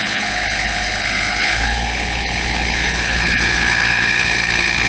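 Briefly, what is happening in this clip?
A 2,000 W 48 V e-bike hub motor driving an old outboard's lower-unit gears and propeller, running in air with a steady electric and gear whine.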